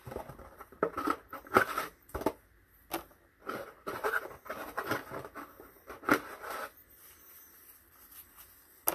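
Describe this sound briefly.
Handling noise at a tabletop: rustling, light taps and knocks in irregular bursts.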